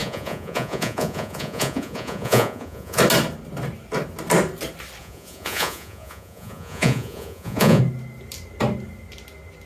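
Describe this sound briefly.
Sheet-metal microwave oven casing being handled and screwed back together with a screwdriver: scattered small clicks and metallic clatter, with a few louder sharp knocks.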